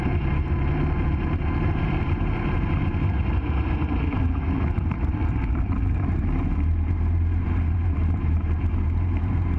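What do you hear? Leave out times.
ATV engine running steadily under way on a dirt trail, its note rising and falling a little now and then with the throttle.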